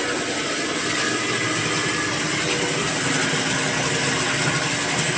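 Singer sewing machine stitching cloth, a steady mechanical whir that grows stronger a little over four seconds in.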